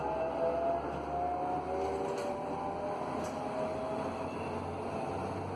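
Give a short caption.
Interior of a Bremen GT8N tram under way: rolling noise of wheels on rail, with the whine of the tram's original GTO traction inverter and traction motors.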